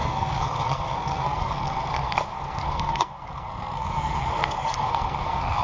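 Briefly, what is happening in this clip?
Steady rush of wind and tyre noise picked up by an action camera mounted on a road bike rolling along pavement.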